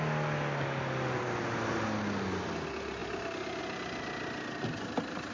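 A car driving, its engine note falling steadily in pitch over about three seconds, with road noise underneath. A few sharp clicks come near the end.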